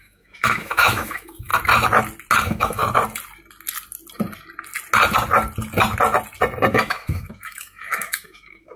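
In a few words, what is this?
cutlery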